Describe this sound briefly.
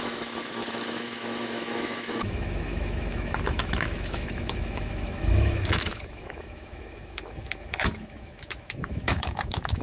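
A car rolling slowly over objects, with repeated sharp cracks and snaps of things breaking under the tyre over the car's low rumble.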